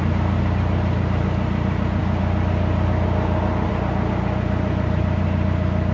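Narrowboat engine running steadily at low cruising revs, a continuous low hum.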